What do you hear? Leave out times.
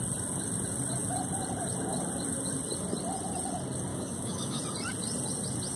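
Outdoor ambience.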